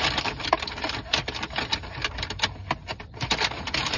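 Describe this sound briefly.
Takeaway food packaging crinkling and rustling as it is handled.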